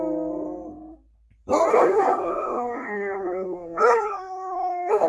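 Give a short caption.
Two basset hounds howling in a long run of howls, each one sliding down in pitch, with short breaks between them and at times the two voices overlapping.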